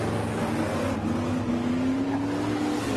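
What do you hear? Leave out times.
Several V8 dirt-track stock cars racing together, their engines revving up and down through the turns.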